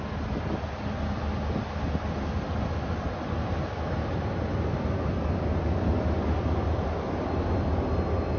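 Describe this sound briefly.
DFB-class diesel-electric locomotive running with a steady low engine drone as the passenger train moves slowly past the platform, with a few faint high whines above it.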